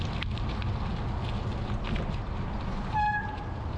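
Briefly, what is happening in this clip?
Bicycle riding on asphalt: steady low wind rumble on the microphone with tyre noise.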